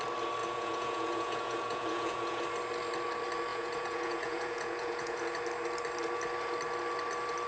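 Tilt-head stand mixer running steadily at medium speed, its wire whisk beating egg whites to a froth in a stainless steel bowl; the motor gives an even, unchanging whine.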